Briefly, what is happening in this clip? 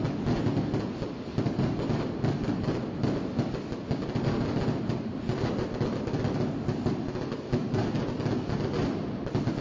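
Aerial fireworks bursting overhead in a dense, continuous run of bangs and crackling, with no let-up.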